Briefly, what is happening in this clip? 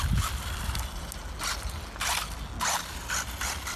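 WLtoys A959-B 1:18 brushless RC buggy driving on asphalt: its electric motor whines up and down in pitch with the throttle, over tyre and drivetrain noise.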